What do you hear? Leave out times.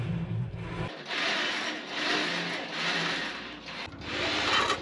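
Heavy steel half-track axle parts scraping and rubbing in a run of short strokes.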